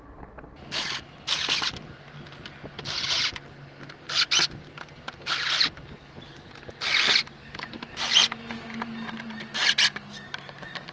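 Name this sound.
cordless screwdriver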